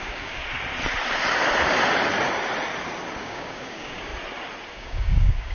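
Steady roar of Niagara's Horseshoe Falls, a wash of rushing water that swells about one and a half seconds in. Wind buffets the microphone near the end.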